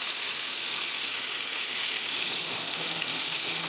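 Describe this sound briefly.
Wood lathe running while a turning gouge cuts a spinning maple blank, a steady cutting noise over the machine's hum as the diameter is taken down.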